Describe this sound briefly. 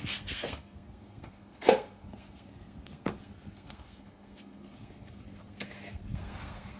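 Cardboard packaging and paper wrapping being handled: box flaps sliding and scraping, paper rustling, and now and then a sharp tap or knock on the desk. A faint steady hum runs underneath.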